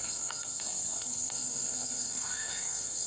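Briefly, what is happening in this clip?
A steady, high-pitched chorus of insects chirring in the undergrowth, with scattered light clicks of a metal spoon against a glass bowl and a few brief bird calls.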